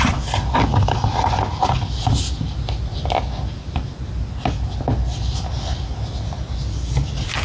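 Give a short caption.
Paper stationery being handled for diary decorating: scraping and rustling of paper and sticker sheets, with many sharp taps and clicks as small items are set down on the desk.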